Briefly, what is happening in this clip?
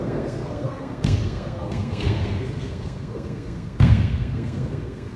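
Volleyballs thudding in a gym with a hollow echo.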